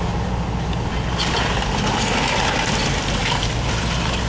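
Tracked excavator's diesel engine running steadily during building demolition, with several short crunches and clatters of breaking masonry and falling rubble about one and a half, two and a half and three and a half seconds in.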